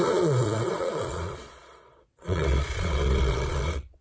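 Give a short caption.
A man faking snores with his mouth closed, tongue held in the K position, drawing breath in through the nose: three long rough snores with short pauses between them.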